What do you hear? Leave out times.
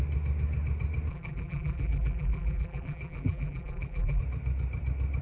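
Diesel semi-truck engine idling at close range, with a steady run of low exhaust pulses and a faint steady high whine alongside.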